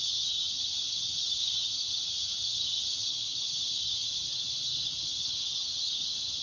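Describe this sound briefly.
Steady, high-pitched insect chorus that goes on without a break.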